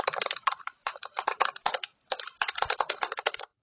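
Fast typing on a MacBook laptop keyboard: quick runs of key clicks broken by two short pauses, about one and two seconds in, stopping shortly before the end.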